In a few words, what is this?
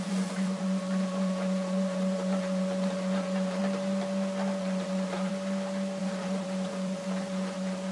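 tingsha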